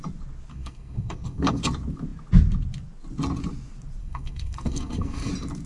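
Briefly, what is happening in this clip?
Small clicks and rattles of pliers and electrical wires being worked at a metal electrical box.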